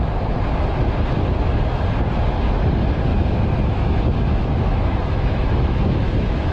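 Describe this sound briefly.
DC electric commuter train running at speed, heard from a carriage window: a steady, loud rumble and hiss of wheels on rails.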